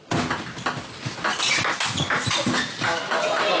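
Table tennis rally: the celluloid ball clicking off rubber-faced bats and bouncing on the table, with crowd voices in the hall behind. It starts suddenly after a brief silence.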